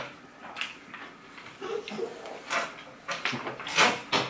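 Eating and handling food at a table: a string of short clicks and crackles, thickest near the end.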